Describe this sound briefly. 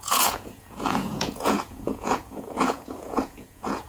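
A person biting and chewing crunchy toasted bread: several sharp, loud crunches spread through, with softer chewing in between.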